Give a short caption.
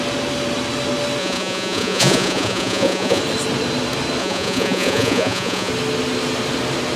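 Maha chassis dynamometer's rollers and drive motor running steadily at about 20 mph.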